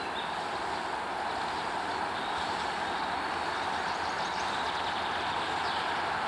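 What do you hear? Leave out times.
Passenger train hauled by a ChS8 electric locomotive approaching, a steady running noise growing slowly louder.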